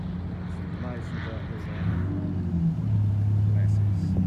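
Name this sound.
car engine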